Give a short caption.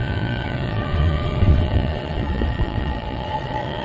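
A steady low hum.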